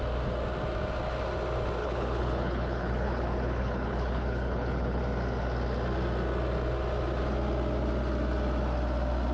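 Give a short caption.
Diesel engine of an Atlas Copco XAS186DD portable air compressor running steadily at idle, heard up close with the canopy open.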